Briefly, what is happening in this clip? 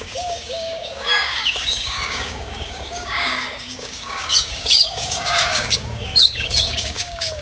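Mixed flock of small parrots (budgerigars, cockatiels, lovebirds) and pigeons chattering and chirping continuously while feeding.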